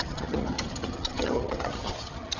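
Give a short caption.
Mountain bike riding over a rough dirt trail: steady tyre and rolling noise with irregular clicks and clatters from the chain and frame over bumps.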